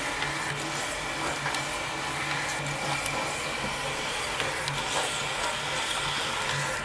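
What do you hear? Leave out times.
Electric business card slitter running, its motor and feed rollers drawing sheets through the slitting blades with a steady hum.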